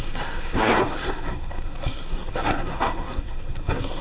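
Wire strippers and hands working on an Xbox 360 wired controller's thin wires and circuit board: a handful of short scrapes and clicks, the strongest about a second in.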